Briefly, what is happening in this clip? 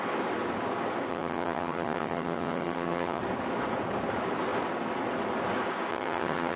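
Steady loud rush of airflow buffeting the microphone of a camera mounted on a hang glider in flight.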